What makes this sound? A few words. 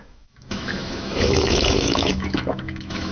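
water fountain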